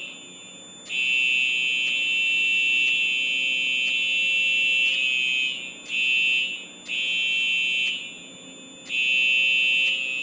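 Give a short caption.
Fire alarm horns sounding a shrill, piercing tone that cuts in and out unevenly, with long and short stretches of sound and gaps between them; faint regular clicks run through it.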